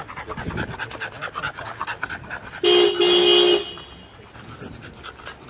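A car horn honks in two blasts, a short one then a longer a half, about two and a half seconds in. Around it a dog pants in a quick steady rhythm.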